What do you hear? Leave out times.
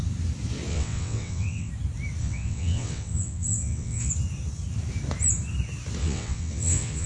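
Small birds chirping in short repeated calls.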